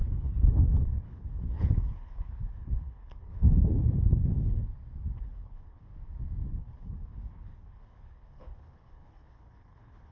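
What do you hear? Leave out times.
Wind buffeting the hat-mounted camera's microphone: a low rumble that comes and goes in several gusts.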